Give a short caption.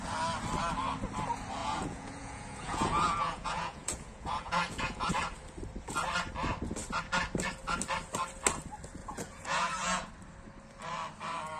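Domestic geese honking over and over in short, repeated calls during a fight in which a white goose has a rooster gripped by the neck.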